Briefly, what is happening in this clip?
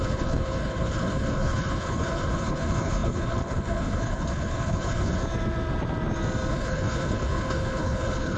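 Talaria Sting R MX4 electric dirt bike riding at speed: its electric motor gives a steady whine of several tones over heavy wind rush on the microphone.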